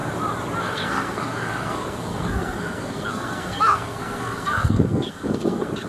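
Crows cawing, many short calls one after another, with a louder harsh call about four seconds in and rougher calls near the end, over a faint steady low hum.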